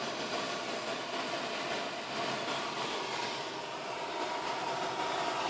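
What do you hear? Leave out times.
Steady rush of air streaming over a glider's canopy, heard from inside the cockpit in flight, with a faint steady whistle on top.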